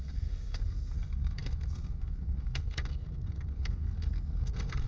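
Car in motion heard from inside the cabin: a steady low rumble of engine and tyres on the road, with light clicks and rattles at irregular moments.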